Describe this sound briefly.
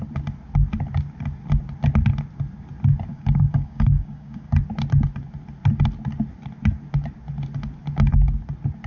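Light rain heard as raindrops striking a GoPro Hero7 camera left out in it.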